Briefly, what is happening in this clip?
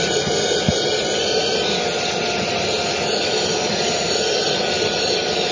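Vacuum cleaner running steadily while its nozzle on a ribbed hose is drawn over car floor carpet, with a faint steady whine over the rush of air.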